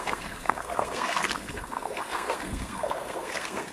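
Shallow river flowing and gurgling, with many small splashes and lapping of water.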